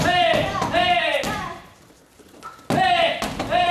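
Taekwondo kicks slapping into a freestanding heavy bag, each group of kicks with loud shouted kihaps: one burst at the start and a second about three seconds in.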